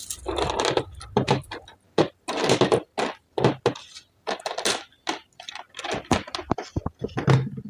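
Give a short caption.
Plastic misting nozzles and fittings of a home misting kit being handled and pressed into place: irregular crunches, clicks and crackling rustles with short pauses between them.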